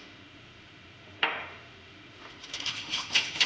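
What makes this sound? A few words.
pouring water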